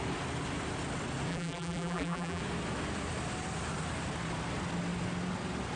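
A bus engine running close by, a steady hum that shifts slightly in pitch, over continuous street traffic noise.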